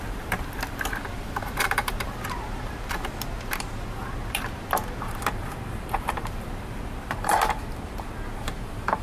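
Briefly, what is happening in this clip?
Scattered light clicks and small plastic knocks from hands working the parts of an Epson L120 printer's frame and upper motor as its cable is freed.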